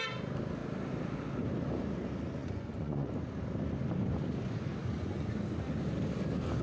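Scooter riding along a road, its small engine running under steady wind noise on the microphone.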